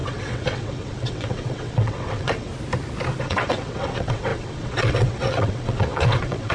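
Irregular small clicks and knocks as a Mac mini (Mid 2011) logic board is worked and slid out of its aluminium unibody case, the loudest knock about five seconds in.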